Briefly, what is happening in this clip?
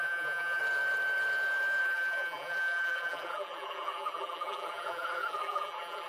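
Electric motor and propeller of an underwater scooter whining, heard underwater. The whine holds one high steady pitch.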